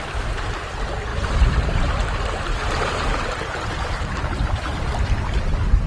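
Lake water rushing and splashing in the wake at a pontoon boat's stern, with wind rumbling on the microphone, stronger near the end.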